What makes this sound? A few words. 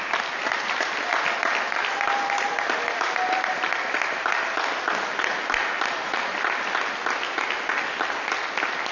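audience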